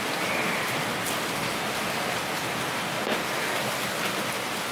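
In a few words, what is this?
steel plate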